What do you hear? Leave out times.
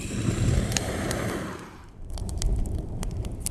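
A fire of twigs and sticks burning in a dug pit under a metal sheet.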